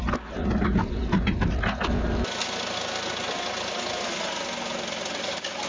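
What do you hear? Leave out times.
Toyota forklift engine running steadily.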